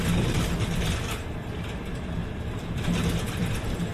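City bus on the move, heard from inside the passenger cabin: the engine hums low and swells now and then, over road noise and the clicking rattle of loose interior fittings.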